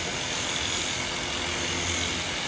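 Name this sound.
hair clipper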